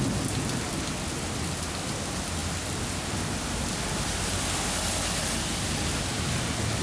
Soundscapes > Nature
Rain and Thunder Loop
2025/5/22 Taipei,Taiwan Rain, thunder and traffic